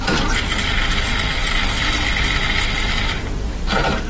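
Kenwood KRC-856RL car cassette deck fast-forwarding a tape: a click as the mechanism engages, a faint steady whir of the tape winding for about three seconds, then another click as the winding stops.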